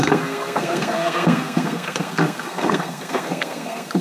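Canoe paddling: wooden paddle strokes splashing in the river, with several sharp knocks of paddle against the canoe's hull.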